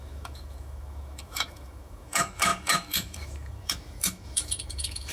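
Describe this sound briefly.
Hammer striking metal to drive a steel roll pin out of a tractor's automatic lower link hook on the lift arm. About a dozen sharp metallic blows, irregularly spaced.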